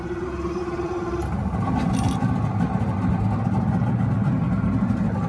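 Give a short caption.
V6 outboard motor running as the boat moves under way.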